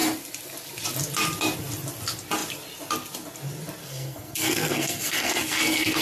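Metal spatula clicking and scraping against an aluminium kadai while bay leaves fry in hot ghee. A louder hiss of sizzling and scraping starts about four and a half seconds in and lasts about two seconds.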